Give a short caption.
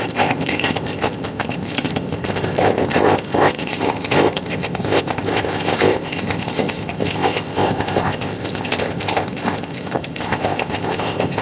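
A dog eating from a bowl of chicken mush, rice and bone nubs: irregular wet chewing and slurping, broken by clusters of sharp clicks and crunches.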